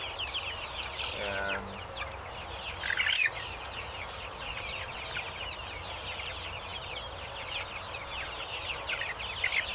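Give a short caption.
A flock of young chickens peeping continuously, many short falling chirps.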